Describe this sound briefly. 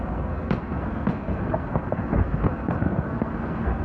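Aerial fireworks bursting: a steady run of crackling pops.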